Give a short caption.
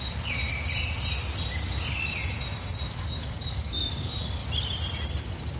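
Several birds singing at dawn, a mix of short high chirps, quick falling notes and trills overlapping throughout, over a steady low rumble.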